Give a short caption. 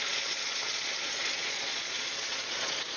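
Steady sizzling of masala-fried soya chunks in a hot pan as tea liquor is poured in through a strainer, the liquid hitting the hot oil and spices.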